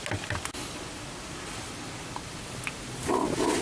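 A few light clicks and taps from a hand handling a small metal potentiometer and hand tools on a workbench: about four quick clicks in the first second and one more just before three seconds, then faint rustling near the end.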